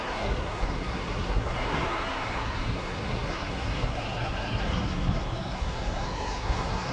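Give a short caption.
Jet airliner engines running loudly over a broad rushing noise.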